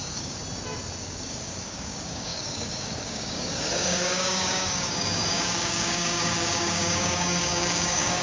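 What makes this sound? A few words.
drone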